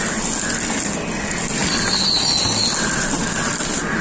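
Thick urad dal batter with chopped onion and chilli being stirred with a metal spoon in a steel bowl: faint, steady wet stirring and scraping.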